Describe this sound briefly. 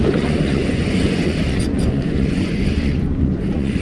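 Wind buffeting the microphone over the wash of sea water.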